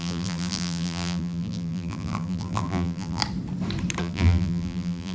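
Siberian husky sniffing and mouthing a nylon leash and its metal clip held in a hand: soft sniffs, small clicks and rustles, with a low thump about four and a half seconds in.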